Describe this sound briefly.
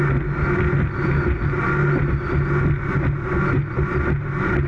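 Speedboat engine running steadily at high speed, with wind buffeting the bow-mounted camera's microphone and frequent thumps from the hull on the water.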